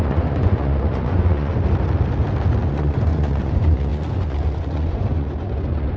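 Rocket-launch roar: a loud, dense rumble with crackle running through it, its treble slowly dulling toward the end.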